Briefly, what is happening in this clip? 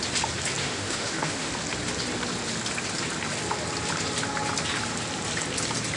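Heavy rain falling steadily: a continuous hiss with many sharp, scattered drop clicks throughout.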